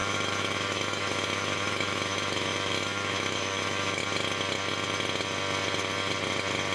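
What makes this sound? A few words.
RC car engine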